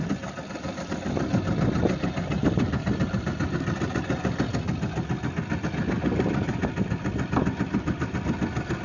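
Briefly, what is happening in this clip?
Fishing boat's engine running steadily with a fast, even beat.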